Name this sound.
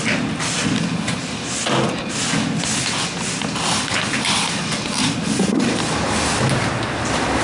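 rustling material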